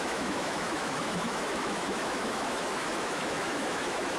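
Drink being drunk from a plastic bottle, heard as a loud, even, watery rushing noise with no breaks.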